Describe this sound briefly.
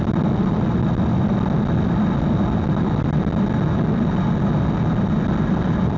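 Steady road and tyre rumble inside the cabin of a 2020 Hyundai Ioniq Electric cruising at expressway speed, with no engine note since the car is electric. A thin, steady high tone runs above the rumble.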